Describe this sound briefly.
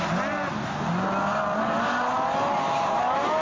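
Several speedway sidecar outfits racing, their engines revving up and down in pitch through the turns.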